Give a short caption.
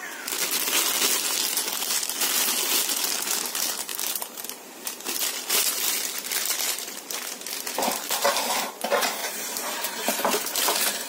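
Clear plastic packaging bag crinkling and rustling in the hand, with scattered light clicks.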